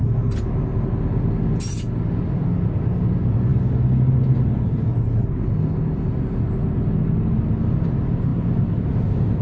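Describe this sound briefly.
Heavy truck's engine running and road noise heard from inside the cab, a steady low hum.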